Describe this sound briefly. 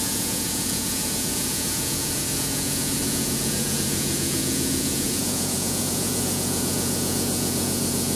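A Giddings & Lewis RT1250U horizontal boring mill running, a steady machine noise with a strong hiss.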